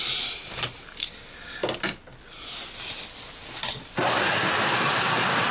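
Small electric motors of Carrera Go 1/43 scale slot cars whining as they run on the plastic track, with a few sharp clicks and clacks. About four seconds in, the sound jumps suddenly to a much louder, steady rushing clatter, heard from track level as the cars pass close by.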